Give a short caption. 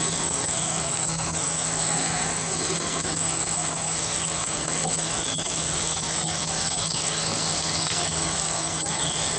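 Steady, high-pitched drone of an insect chorus.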